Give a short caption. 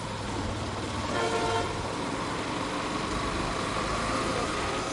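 City traffic heard from a moving motorcycle.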